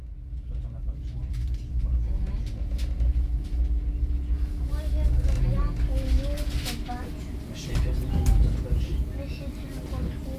Train Near Brussels Nord, Father and son talking in the train, where to sleep, son is hungry.
3 December 2008, 17:46